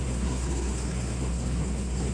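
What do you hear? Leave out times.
Boat engine running steadily at constant speed, a loud, unchanging low drone with a steady hiss over it.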